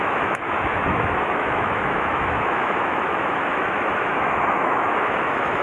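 Mountain stream water rushing steadily, with a single sharp click about half a second in.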